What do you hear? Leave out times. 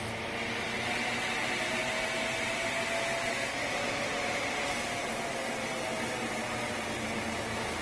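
Vertical band sawmill running and ripping an acacia log: a steady mechanical whir with a faint wavering whine.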